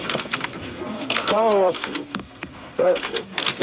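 Voices talking: speech the recogniser did not write down, with no other distinct sound.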